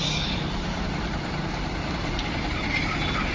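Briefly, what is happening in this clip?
Motor-vehicle engine running steadily, with road noise.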